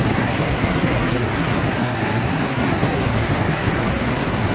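Swollen river floodwater rushing past, a steady, even noise of churning water.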